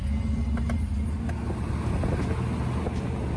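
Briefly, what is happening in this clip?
Car engine running with road noise, heard from inside a moving car.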